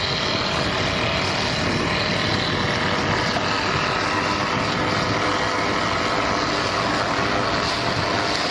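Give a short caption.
Engine running with a steady drone, mixed with wind noise on the microphone.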